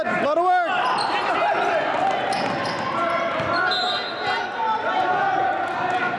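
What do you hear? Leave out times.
A basketball bouncing on a hardwood gym floor amid indistinct chatter and calls from spectators, echoing in the large hall.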